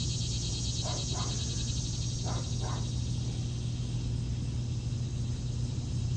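Steady night-time insect chorus, a high, finely pulsing trill of crickets or cicadas, added as background sound. A couple of short, fainter lower calls come about half a second in and again about two and a half seconds in.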